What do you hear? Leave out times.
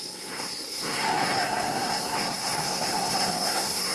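Aster BR 52 live-steam model locomotive.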